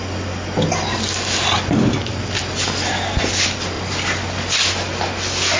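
A string of knocks and rubbing handling noises from the wooden sub box being worked while its resin coat is spread, the loudest a sharp knock about two seconds in. A steady low hum runs underneath.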